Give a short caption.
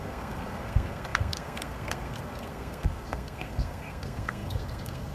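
Red silicone spatula folding cream into cream cheese in a glass bowl, with soft wet squishes and scattered light clicks against the glass over a steady low hiss.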